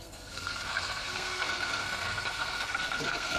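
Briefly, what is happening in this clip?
Thin slices of pork sizzling as they stir-fry in hot oil in a saucepan, with a few sharp knocks now and then.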